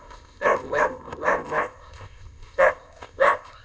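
A dog barking: a string of about seven short, separate barks.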